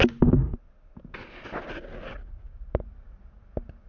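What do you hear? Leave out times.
Close-up handling noise.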